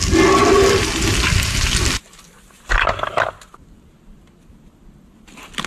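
Steady hissing for about two seconds, then a few sharp knocks, then a run of cracks and scrapes near the end as a knife cuts into tree bark.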